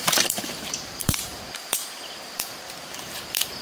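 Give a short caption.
Dry wooden sticks snapping and knocking, sharp single cracks at irregular intervals, some in quick pairs, over a faint steady high insect drone.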